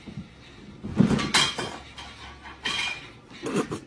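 A plastic trash can knocked about by a cat climbing on and into it: about four sudden clattering knocks, the loudest a little over a second in.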